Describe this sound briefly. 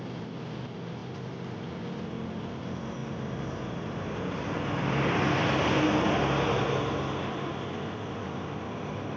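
Road traffic on a concrete toll road.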